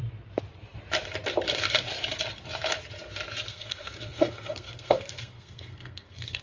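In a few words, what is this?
paper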